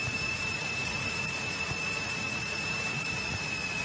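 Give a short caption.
Airband radio hiss with a steady high whistle: an open transmission carrier with no voice on it, coming through the radio's speaker.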